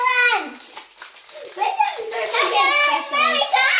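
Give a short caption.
Children's voices.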